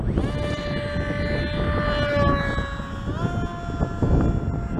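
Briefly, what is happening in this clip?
Motor of a radio-controlled model plane flying past.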